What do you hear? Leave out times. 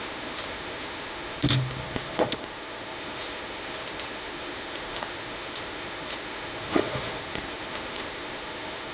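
Pepper shaken from paper sachets over food in a polystyrene takeaway box.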